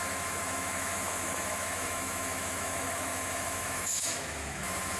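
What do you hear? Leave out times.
PTX500S copy router running in operation: a steady machine hum with a thin high whine that comes and goes, broken by a few sharp clicks as its controls and parts are worked.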